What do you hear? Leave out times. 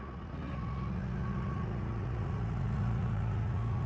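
John Deere 310-series backhoe loader's diesel engine running under load as it pushes dirt. Its pitch holds steady through long stretches and drops briefly several times as the machine changes direction.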